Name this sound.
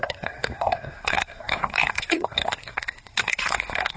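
water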